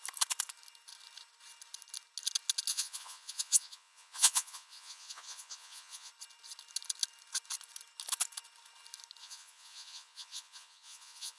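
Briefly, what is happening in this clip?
Paper being ripped and rustled: sheets torn out of a spiral graph-paper notebook and their side strips torn off, in repeated crisp rips and crackles.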